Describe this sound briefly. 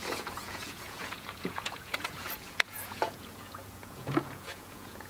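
Small water sounds, trickling and light splashing, with scattered clicks and knocks from fishing gear being handled at the water's edge.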